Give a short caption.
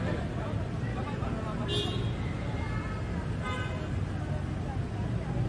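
Street traffic and running vehicle engines with a low, steady rumble, under a background babble of voices.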